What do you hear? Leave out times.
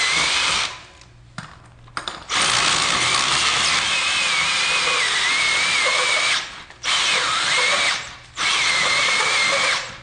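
Cordless drill spinning a 4-inch hole saw that cuts into a PVC toilet closet flange.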